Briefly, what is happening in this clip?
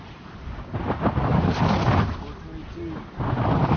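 A 100-inch Kinetic RC glider dynamic soaring.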